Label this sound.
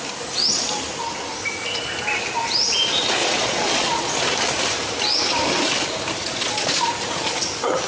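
bird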